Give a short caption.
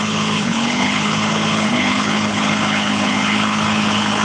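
Polaris Sportsman 500 HO ATV's single-cylinder engine revving hard as the quad churns through deep mud.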